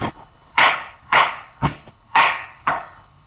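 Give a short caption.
Kitchen knife chopping ginger on a cutting board.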